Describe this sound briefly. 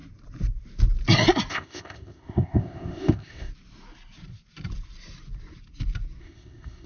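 Irregular clicks, clinks and knocks of hand tools (a red-handled wrench and a long socket extension) working the rear seat bracket bolts on the floor of a Jeep Wrangler.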